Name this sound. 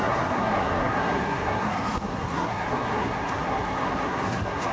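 duct tape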